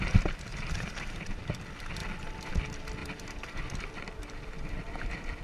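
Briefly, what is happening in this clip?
Mountain bike riding fast down a dirt singletrack.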